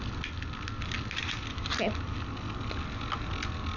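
A metal Beyblade spinning in a plastic bowl stadium, giving scattered light clicks at irregular spacing over a low steady hum.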